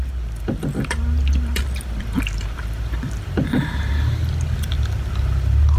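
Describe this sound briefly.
A person chewing food at close range.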